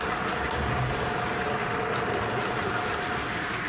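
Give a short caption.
HO-scale model freight train running on the layout.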